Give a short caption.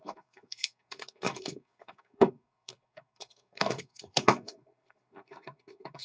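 Hands unwrapping and opening a trading card box: rustling of plastic wrap and cardboard, with scattered taps and knocks as the lid and the inner pack box are handled. The sounds come in irregular short bursts.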